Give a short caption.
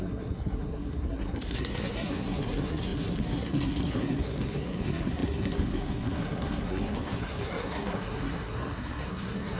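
Automatic car wash heard from inside the car: a steady, loud rumble of water and machinery against the body.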